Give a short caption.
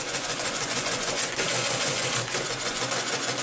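Electric Mercedes Euklid Model 21 mechanical calculator running an automatic division: its motor-driven mechanism clatters steadily with fast, dense clicking.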